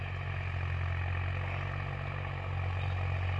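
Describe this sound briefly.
Tractor engine running steadily under load as it pulls a 10-foot Sonalika rotavator tilling a field, a continuous low drone from the engine and working rotavator.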